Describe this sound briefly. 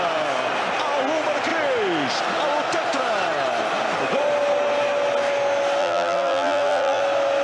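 Stadium crowd roaring in celebration of a goal.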